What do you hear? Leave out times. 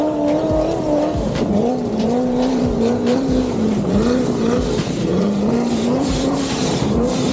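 A car held at high revs with its pitch swinging up and down, its tires squealing as they spin, as in a burnout at a car show.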